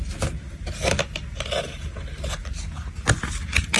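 Oracle cards being drawn from a deck and laid on a table: a few faint clicks and rustles, with a sharper snap just before the end.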